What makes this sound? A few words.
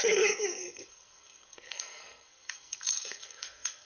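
laughter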